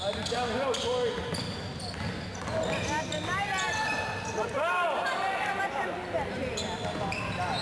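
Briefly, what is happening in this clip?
Indoor basketball game in a gym: overlapping crowd and bench voices with a basketball bouncing on the hardwood floor, echoing in the hall.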